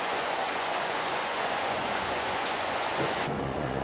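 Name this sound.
noise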